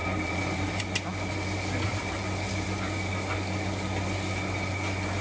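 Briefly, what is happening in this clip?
Metal spatula clanking and scraping in a wok as char koay teow is stir-fried.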